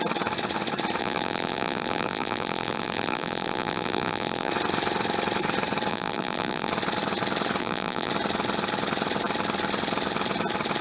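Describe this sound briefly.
Miniature single-cylinder four-stroke pushrod engine running steadily at a fast, even rate.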